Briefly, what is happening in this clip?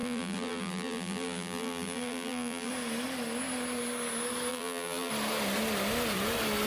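Turbocharged diesel engine of a pro stock 4x4 pulling truck under full load. The engine note climbs steadily in pitch.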